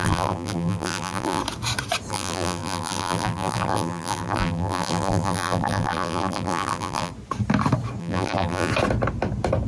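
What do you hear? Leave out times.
Irregular plastic clicks, knocks and scrapes of hands fitting the switch and circuit board back into a Bodum coffee grinder's plastic housing.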